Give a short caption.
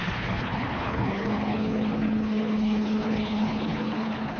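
Pickup truck doing a burnout: its engine held at high revs with the pitch stepping up and down, and its rear tyres squealing as they spin on the pavement.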